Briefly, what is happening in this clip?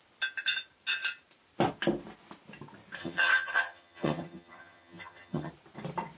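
Cast-iron bench vise parts knocking and clinking as the vise body is fitted and screwed onto its swivel base.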